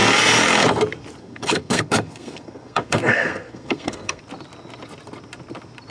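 Electric drill with a 23/64-inch bit drilling a hole through the lower dash panel, stopping suddenly about half a second in. A few light clicks and knocks follow as the push-button switch is handled and fitted into the fresh hole.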